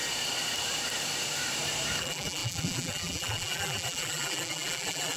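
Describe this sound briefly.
Steady monsoon rain falling as an even hiss, with a few sharp drip ticks.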